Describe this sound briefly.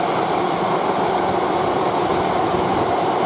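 A pair of Class 444 electric multiple units running past with a steady rumble of wheels on rail.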